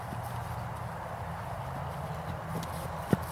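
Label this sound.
taps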